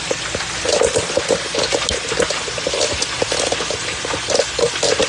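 Unbreaded chicken wings deep-frying in a pot of hot oil, the oil bubbling and crackling with irregular small pops, with a few light knocks.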